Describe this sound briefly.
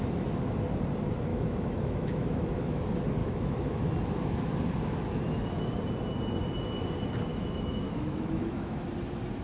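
SEPTA Regional Rail electric train cars rolling past close by, with a steady rumble of wheels on rail.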